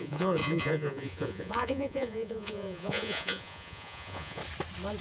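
A metal slotted spoon clinks and scrapes against a metal wok while papad pieces fry in hot oil. A person's voice is heard over it for the first three seconds or so, and again briefly near the end.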